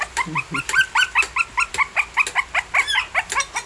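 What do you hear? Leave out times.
Shih Tzu puppies whining and yipping.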